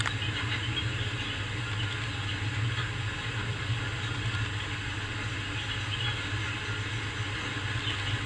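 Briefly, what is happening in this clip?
A steady low mechanical hum.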